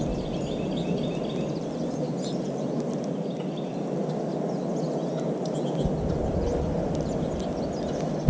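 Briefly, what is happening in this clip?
American goldfinches at a feeder giving short, high chirps, scattered through.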